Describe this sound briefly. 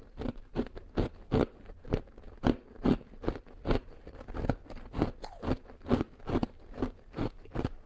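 A person chewing hard clear ice close to a clip-on microphone.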